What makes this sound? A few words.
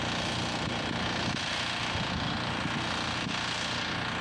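vehicle engine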